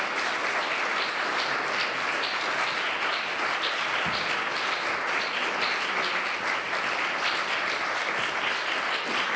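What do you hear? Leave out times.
A live audience applauding: many hands clapping together at a steady, even level, breaking out suddenly and never letting up.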